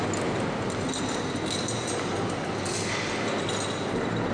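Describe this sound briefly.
Reverberant cathedral room sound: a steady low hum of a large congregation with scattered faint clicks and clinks.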